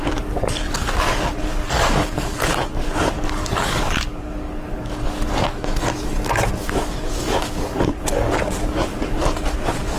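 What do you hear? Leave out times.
Shaved ice being bitten and chewed, a dense run of crisp crunching and crackling.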